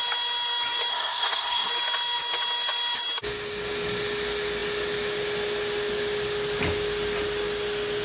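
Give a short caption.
Sears Craftsman radial arm saw running while boards are cut to length.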